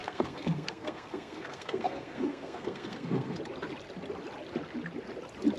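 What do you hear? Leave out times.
Fleece jacket sleeve rubbing and bumping against the camera microphone: irregular rustles and soft knocks throughout.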